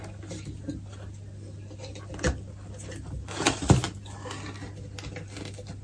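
Handling noises from a heavy Himalayan salt-lamp stone and its power cord: a few scattered light knocks, the loudest about three and a half seconds in, with some rustling, over a steady low hum.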